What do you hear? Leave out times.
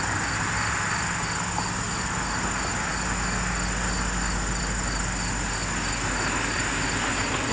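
Outdoor summer insect chorus: a steady high-pitched shrilling with an evenly pulsing trill, as from crickets.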